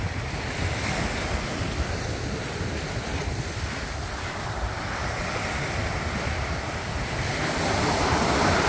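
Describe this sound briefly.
Small surf breaking and washing up a sandy beach, with wind buffeting the microphone.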